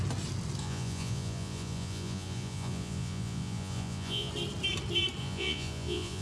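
Steady low rumble of passing motorbike and car traffic, with a run of short horn beeps about three and a half to five and a half seconds in.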